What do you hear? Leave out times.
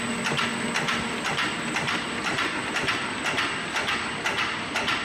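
A SCHAAL SEP12 120 kN high-speed stamping press running at low speed.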